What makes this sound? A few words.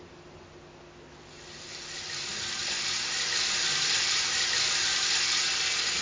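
soundtrack hiss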